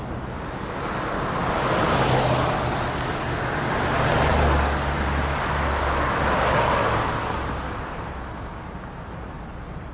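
Road traffic: vehicles passing, the noise swelling and fading about three times, with a low engine hum under the loudest middle stretch.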